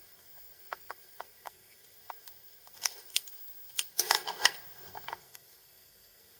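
Light clicks, about five of them over a second and a half, then a louder cluster of clicks and rustling about four seconds in: handling noise close to the microphone as the camera is moved.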